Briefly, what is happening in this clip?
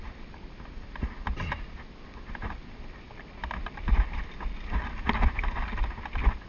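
Mountain bike riding over rocky dirt singletrack: tyres rolling over dirt and stones under a low rumble, with the bike rattling and irregular clunks over bumps.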